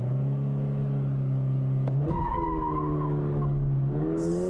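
2022 Toyota GR86's 2.4-litre flat-four boxer engine during a hard launch from a standstill, heard from inside the cabin. The revs rise and hold steady, break at a gear change about two seconds in, and the pitch climbs again near the end as the car accelerates.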